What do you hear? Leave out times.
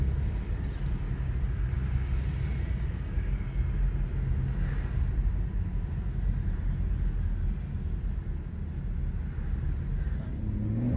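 Steady low rumble of a car driving, heard from inside the cabin: engine and road noise, with the engine's tone rising and falling now and then.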